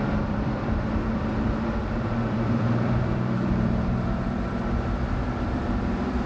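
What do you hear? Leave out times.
Boat engine running steadily, a continuous low drone heard on board while under way.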